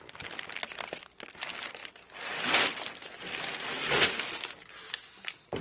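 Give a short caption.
A few sharp taps of a cardboard box being handled.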